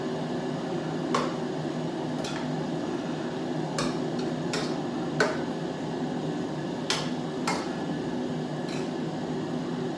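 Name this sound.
frying pan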